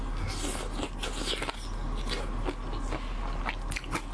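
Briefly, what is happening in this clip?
Close-miked eating sounds: chewing and crunching of chili-oil-coated shrimp with fried peanuts, a dense run of crackly clicks, with food squished and scraped on the plate by a gloved hand.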